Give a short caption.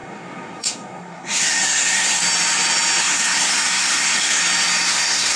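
Battery-powered PEX expander tool: a sharp click.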